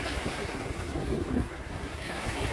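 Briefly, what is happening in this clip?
Small Baltic Sea waves washing onto a sandy shore and drawing back.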